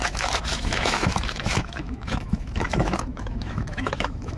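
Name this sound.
plastic wrap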